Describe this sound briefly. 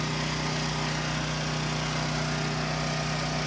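Champion 9000-watt dual-fuel portable generator's single-cylinder engine running steadily on gasoline at governed speed, carrying a 1500-watt heater load without bogging down.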